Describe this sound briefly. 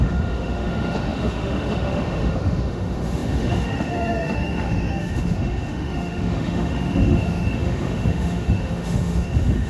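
Passing trains: steel wheels squealing in several steady high tones over a continuous rumble of rolling stock.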